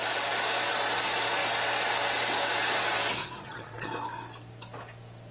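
Bathroom sink tap running in a steady rush, shut off abruptly about three seconds in, followed by a few faint splashes and handling sounds.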